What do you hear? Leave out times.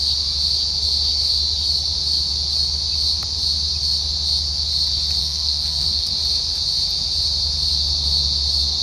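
Insects singing.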